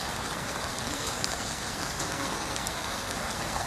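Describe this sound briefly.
Light rain falling steadily, a soft even patter on leaves and ground, with a few brief isolated sounds standing out now and then.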